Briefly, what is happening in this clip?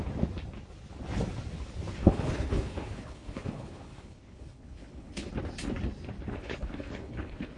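Storm wind battering a mess tent, heard from inside.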